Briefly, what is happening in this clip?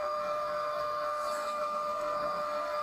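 A 1941 Bridgeport milling machine's spindle running steadily, with a constant whine, as a twist drill bores into the center of a square bar.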